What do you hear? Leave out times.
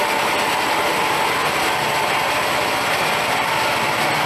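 Small gasoline engine of a homemade bandsaw mill running steadily, with a faint steady whine above it.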